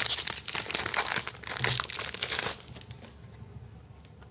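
Wrapper of a trading-card pack crinkling and tearing as it is pulled open and peeled off the cards, stopping about three seconds in. Fainter handling of the cards follows.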